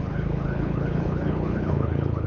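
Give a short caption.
Off-road trail motorcycle engine running under load without a break, its revs rising and falling.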